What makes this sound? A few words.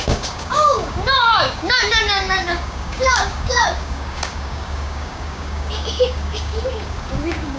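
child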